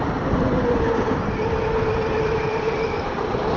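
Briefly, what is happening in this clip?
Electric go-kart driven hard around a track: the motor's whine rises and falls with speed through the corners over a steady rush of tyre and rolling noise, with a few brief high squeals.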